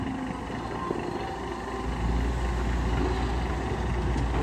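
Hydraulic excavator's diesel engine running under load as the machine lifts a full bucket of soil and swings it over a dump truck; the engine grows louder, with a stronger low rumble, about two seconds in.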